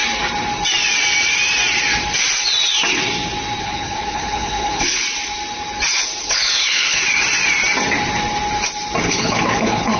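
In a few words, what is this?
bottle blowing machine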